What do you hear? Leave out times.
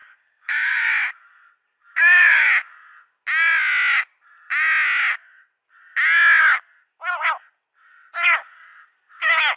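Rook fledgling begging for food.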